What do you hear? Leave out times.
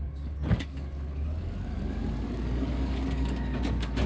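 Automated side-loader garbage truck emptying a curbside cart: the diesel engine revs as the hydraulic arm works, with several bursts of knocks and clatter from the cart and trash being dumped.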